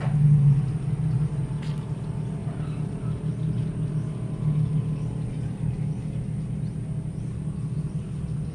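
A steady low rumble, with faint clicks just after the start and about one and a half seconds in.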